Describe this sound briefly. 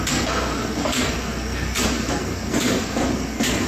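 Heavy diesel machinery running steadily.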